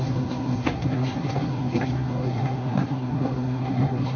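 Cabin of a Kyiv-12.03 trolleybus standing at a stop: a steady hum from its onboard electrical equipment, two held low tones, with a few light scattered knocks.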